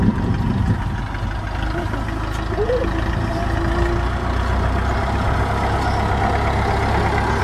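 Farm tractor engine running steadily as the tractor drives through tall grass and comes up close. It grows gradually louder as it nears.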